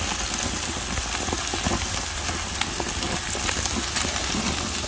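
Beef burger patties sizzling on a gas grill: a faint steady hiss with scattered small crackles.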